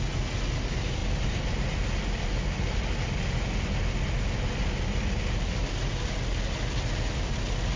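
A semi-truck cab at highway speed on a wet road: a steady low engine-and-road drone under an even hiss of rain and tyre spray.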